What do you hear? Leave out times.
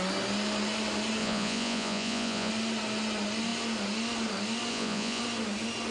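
Oster countertop blender running at speed, blending a hot chile sauce.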